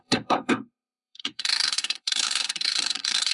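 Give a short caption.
Small magnetic balls clicking together as wall panels built from them are snapped into place: one click.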